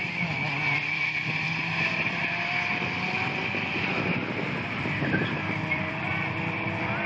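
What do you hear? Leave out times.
Drag-racing cars at full throttle down the strip, one of them a turbocharged Nissan KA24DE-T four-cylinder, the engine note climbing in long sweeps and dropping back between them as they run up through the gears.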